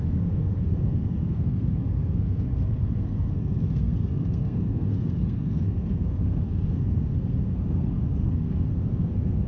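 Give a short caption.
Steady low rumble of an Airbus A350 heard from inside the passenger cabin.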